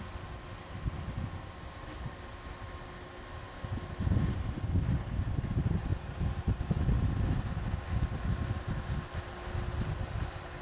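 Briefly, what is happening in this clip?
Diesel genset switcher locomotive running and moving slowly.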